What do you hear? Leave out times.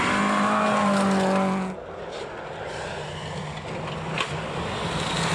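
Rally cars driven hard on a gravel stage. Their engines rev high and drop back at each gear change as the cars approach and pass. The sound changes abruptly several times, from one car to the next.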